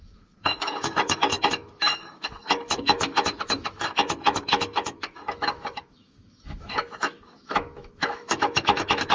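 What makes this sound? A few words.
hammer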